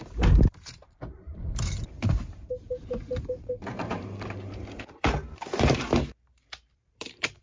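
A heavy thump, then a car's chime beeping six times in quick succession, followed by handling noise and a few clicks.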